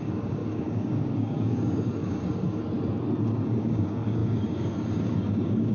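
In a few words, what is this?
RC airplane motor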